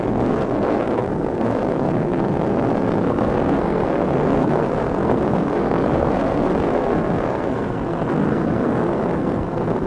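Wind buffeting the microphone of camera glasses worn while cycling: a loud, steady rumbling rush with no breaks.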